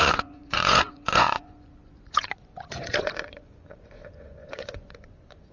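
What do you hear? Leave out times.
Fishing line running through fingers as a camera rig is lowered on it, picked up by the rig's own microphone as a run of loud, harsh bursts.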